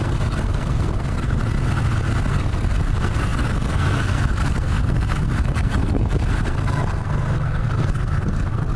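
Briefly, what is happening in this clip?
Polaris snowmobile engines running as the sleds ride through snow, a steady loud drone with a heavy low rumble.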